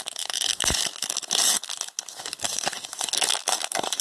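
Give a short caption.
Foil wrapper of a Panini Prizm basketball trading-card pack being torn open and crinkled, in irregular crackling rustles.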